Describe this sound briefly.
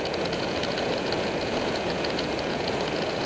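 Buell 1125R's liquid-cooled V-twin engine running steadily at road speed, mixed with heavy wind rush over the bike-mounted camera's microphone.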